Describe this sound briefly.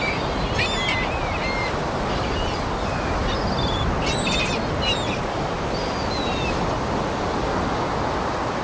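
Steady wind and water noise from an icy lakeshore.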